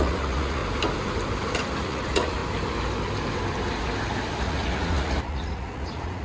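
Julienned carrots frying in oil in a large kazan, a steady sizzle, with a few sharp clinks of the metal skimmer against the pot as they are stirred. About five and a half seconds in it gives way to a quieter open-air background.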